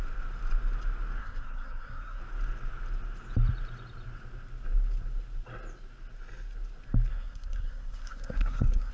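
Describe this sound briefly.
Mountain bike descending a dirt trail: tyres rolling over dirt with a steady whir and low wind rumble on the helmet camera, broken by several sharp knocks and rattles as the bike hits bumps.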